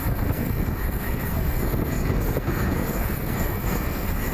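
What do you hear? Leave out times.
Steady, loud running noise of trains at speed on parallel tracks: steel wheels rolling on rails, heard from an open window of a moving passenger coach with a double-stack container freight train running alongside.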